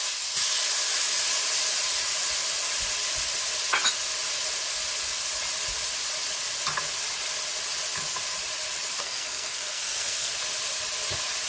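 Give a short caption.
A beef steak frying with beech mushrooms, poblano pepper and other vegetables in a nonstick frying pan: a steady sizzle, with a few sharp taps and clicks scattered through.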